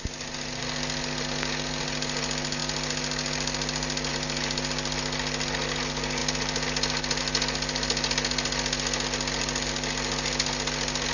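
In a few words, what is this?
motor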